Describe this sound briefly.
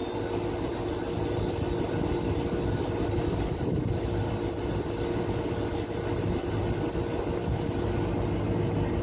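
Toshiba split air conditioner's outdoor unit running steadily while it takes an R22 refill: a constant compressor and fan hum with a couple of held tones.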